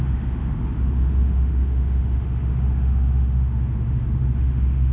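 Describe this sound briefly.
Steady low rumble of motor engines in city street traffic, holding even throughout with no sudden events.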